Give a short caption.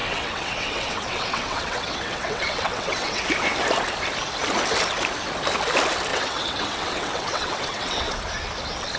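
River water lapping and splashing at the bank, with many irregular small splashes.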